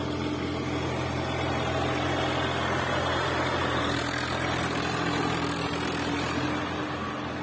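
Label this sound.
engine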